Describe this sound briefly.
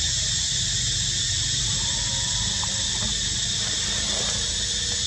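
Steady, high-pitched insect drone that holds a constant pitch throughout, over a low rumble.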